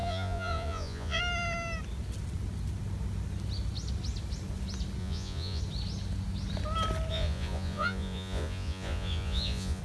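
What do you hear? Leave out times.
Cat meowing.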